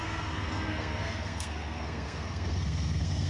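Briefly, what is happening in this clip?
A freight consist of three diesel-electric locomotives, a GE ES44AC and two EMD SD70ACe units, passing close by at low speed with their engines running in a steady heavy rumble.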